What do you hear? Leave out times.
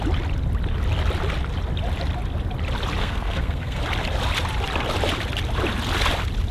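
Shallow sea water sloshing and splashing around a person's legs as he wades through it.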